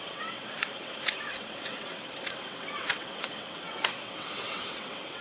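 Hobby knife blade cutting through a decal sheet on a cutting mat: a series of sharp, irregular clicks that stop about four seconds in.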